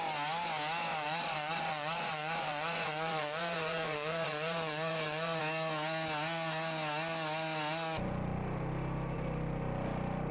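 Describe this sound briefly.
BigDog quadruped robot's small two-stroke engine, driving its hydraulics, running loud with a chainsaw-like buzz, its pitch wavering regularly up and down.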